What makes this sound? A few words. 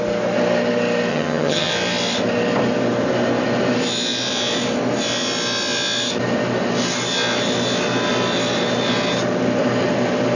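buffing wheel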